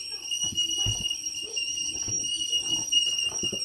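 Tea kettle whistling at the boil in one steady high tone, with faint knocks and rustles of cardboard oatmeal boxes being handled and set down on a counter.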